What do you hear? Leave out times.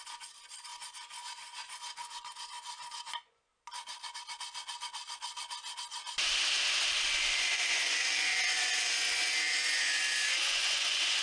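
A stiff wire brush scrubs rust from a steel axle casing by hand.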